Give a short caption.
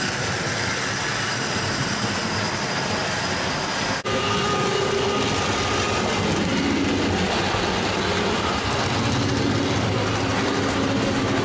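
Tri-ang Hornby model trains running on the layout's track: a steady rolling rumble of wheels on the rails.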